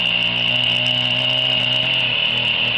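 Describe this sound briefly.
Chainsaw running at high speed with a steady pitch, cutting.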